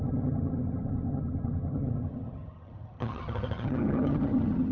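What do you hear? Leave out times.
Porsche Cayenne Coupe's 3.0-litre V6 heard at the exhaust, starting with a flare and holding a high, steady cold-start idle.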